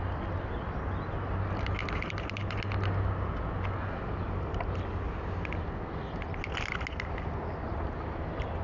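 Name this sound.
handling noise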